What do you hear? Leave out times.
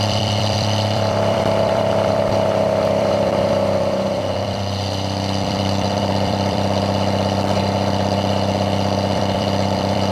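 Triumph TR6's 2.5-litre straight-six running steadily as the car drives along a road.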